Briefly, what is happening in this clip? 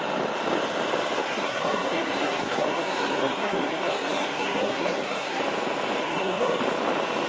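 Detroit Diesel 12V92 two-stroke V12 diesel of a Rite 750 Earthquake four-wheel-drive tractor working under load, pulling a 20-bottom moldboard plow: a steady engine drone with a high whine over it.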